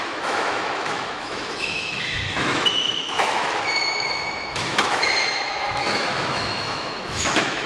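Squash ball knocked off racquets and court walls, a handful of sharp cracks ringing in a large hall, with high squeaks from court shoes on the hardwood floor between them.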